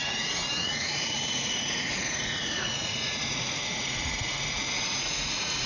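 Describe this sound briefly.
E-sky Honey Bee electric RC helicopter in flight.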